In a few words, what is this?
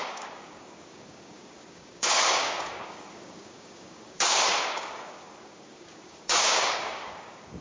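revolver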